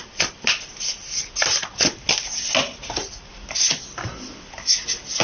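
Tarot cards being handled and laid out on a cloth-covered table: an uneven run of short card snaps and slaps.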